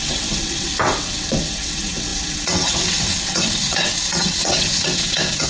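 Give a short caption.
Sliced onions sizzling in hot olive oil in a stainless steel wok, stirred with a metal spoon that clinks and scrapes against the pan at irregular intervals.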